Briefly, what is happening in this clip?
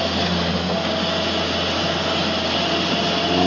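Caterham R300's four-cylinder engine heard from inside the open cockpit, driven hard around a track.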